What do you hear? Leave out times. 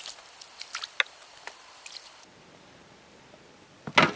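Scattered clicks and rustles of fishing tackle being handled while a hooked fish is played on the rod.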